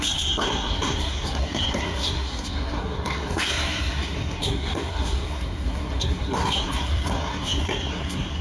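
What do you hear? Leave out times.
Tennis rally on an indoor hard court.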